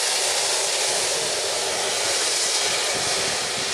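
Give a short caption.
Jet engines of a Lion Air Airbus A330 airliner rolling past on the runway.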